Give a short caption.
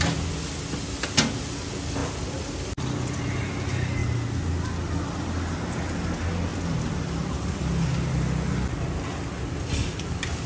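Taro omelette frying and sizzling in a large wok while two metal spatulas stir and turn it.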